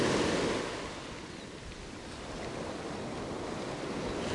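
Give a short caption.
Surf breaking and washing up a sandy beach.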